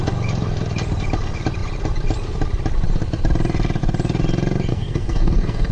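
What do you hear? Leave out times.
Small motor vehicle engine running as it drives across open ground, its pitch rising and falling with the throttle.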